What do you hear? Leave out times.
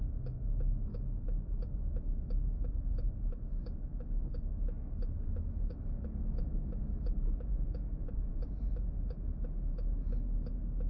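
Car cabin noise.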